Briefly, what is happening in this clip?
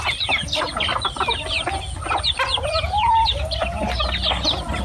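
A flock of chickens clucking and calling while they feed, with a rooster crowing now and then.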